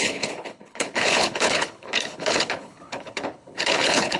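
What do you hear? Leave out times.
An electric power tool running steadily with a motor whine.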